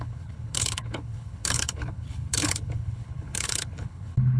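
Ratchet wrench clicking in five short bursts about a second apart, each burst one back-swing of the handle. The ratchet is turning a socket on a 6 mm hex-head bolt, loosening it from the flexplate/flex damper ring.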